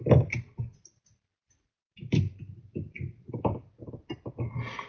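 Light clicks and taps of test leads and clip leads being handled on a small circuit board: a few near the start, then a quicker run of clicks from about two seconds in.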